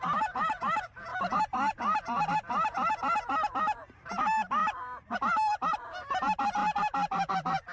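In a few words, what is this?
goose calls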